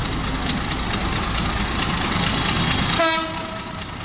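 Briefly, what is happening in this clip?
Diesel locomotive engine running as it hauls a passenger train slowly past.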